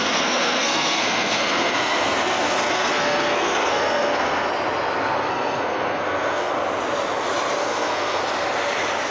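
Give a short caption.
Boeing 747 freighter's four jet engines on landing approach, passing close overhead.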